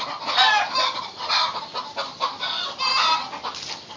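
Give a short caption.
Chickens clucking: short calls repeating throughout.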